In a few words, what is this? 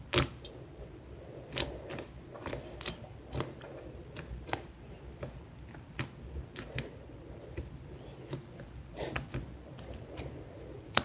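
slime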